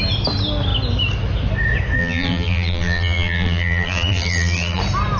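Several wild birds singing, a dense run of short chirps and whistles, over a steady low background hum.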